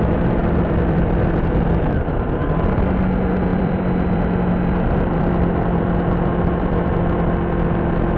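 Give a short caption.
Honda VFR750's V4 engine running at steady road speed under heavy wind rush, heard from a tank-mounted camera.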